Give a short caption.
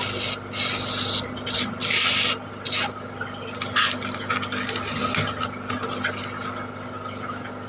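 Fingers rubbing coloured craft sand into an adhesive sand-art sheet: a series of short, gritty scratching strokes. Two sharp clicks follow later.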